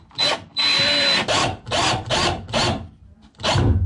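An 18-volt cordless drill drives screws to fix a metal drawer runner to a plywood cabinet in short trigger bursts. One longer run comes about a second in, then a string of quick pulses, each rising and falling in pitch as the motor spins up and stops.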